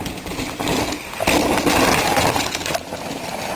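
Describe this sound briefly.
Mountain bike riding over a loose rocky trail.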